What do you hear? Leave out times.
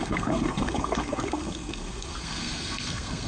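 A scuba diver breathing through a regulator, heard underwater.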